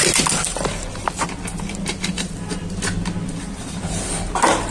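Small plastic clicks and taps as a flour-mill control circuit board and its plastic housing are handled with a screwdriver: a quick flurry of clicks at the start, scattered light ticks, then a louder cluster of sharp clicks shortly before the end.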